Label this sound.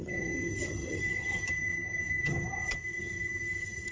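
power window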